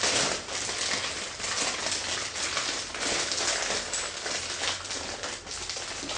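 A clear plastic packaging bag crinkling and rustling continuously as it is handled.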